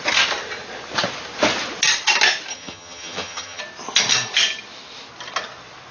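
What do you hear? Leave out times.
A steel wrench clinking on hex nuts and a quarter-inch steel hold-down plate as the nuts are tightened down: irregular sharp metallic clicks.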